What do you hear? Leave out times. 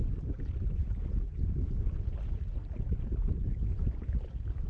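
Wind noise on the microphone, a low, fluctuating rush, over river water lapping against a kayak's hull as it drifts downstream.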